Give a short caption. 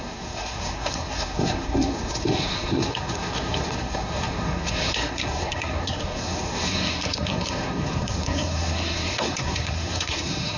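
Compressed air from a workshop compressor blown through an old high-pressure diesel fuel line to clean it out.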